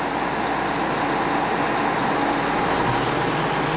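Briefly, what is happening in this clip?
Amphibious excavator's diesel engine running steadily under load as the machine crawls forward on its steel pontoon tracks, with a light rattling clatter from the tracks.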